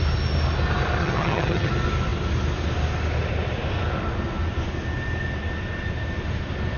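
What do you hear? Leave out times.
BNSF freight train's tank cars and covered hoppers rolling past: a steady low rumble of wheels on rail, with thin high wheel squeals that come and go as the cars take the curve.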